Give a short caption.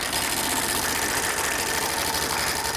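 Large game-show prize wheel spinning.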